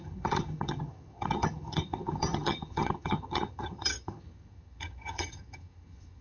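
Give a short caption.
Small brass and nickel-plated metal parts of an antique curling iron clicking and clinking against each other as they are handled and fitted together.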